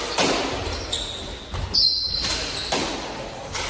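Squash doubles rally: a few sharp smacks of the ball off racquets and the court walls, ringing in the hall, with a brief high-pitched sneaker squeak on the wooden floor about two seconds in.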